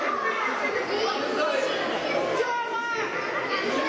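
Many overlapping voices chattering and calling out in a large hall, children's voices among them.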